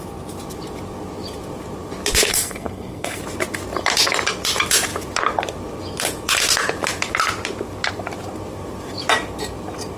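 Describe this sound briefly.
Aluminium beer cans being squeezed and crushed by hand, the thin walls buckling in clusters of sharp metallic crackles and pops, with short pauses between squeezes.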